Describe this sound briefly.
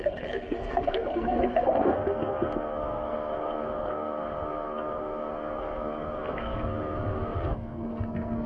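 Underwater sound.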